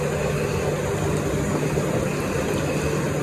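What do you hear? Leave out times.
Steady low mechanical hum with a constant drone, unchanging throughout.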